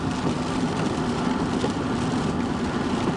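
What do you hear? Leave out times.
Steady cabin noise of a car driving in heavy rain: a continuous low drone from the tyres and engine, with rain on the car mixed in.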